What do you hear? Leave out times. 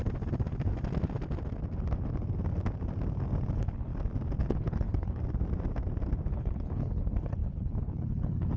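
Wind buffeting the microphone of a motorcycle-mounted camera while the motorcycle rides along, with its engine and road noise underneath. The sound is a loud, steady rush.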